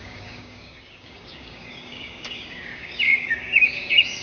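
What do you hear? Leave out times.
A songbird singing.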